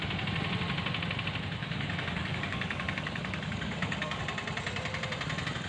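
A motor vehicle engine idling close by with a rapid, even chugging, over the running of other vehicles creeping past in slow traffic.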